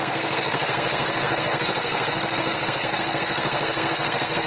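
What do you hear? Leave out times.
Horizontal band sawmill and its belt-driven machinery running steadily: a fast, even clatter over a steady hum.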